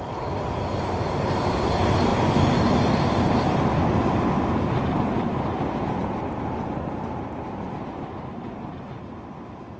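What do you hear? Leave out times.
Elevated light-rail train passing over a viaduct.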